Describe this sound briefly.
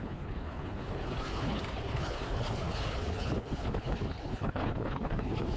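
Wind rushing over the onboard camera's microphone, mixed with the riding noise of a stock Sur Ron X electric dirt bike racing over a dirt motocross track. Faint high whining tones come and go.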